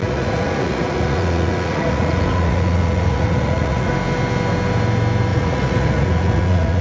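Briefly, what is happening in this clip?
City street ambience: background voices and street noise.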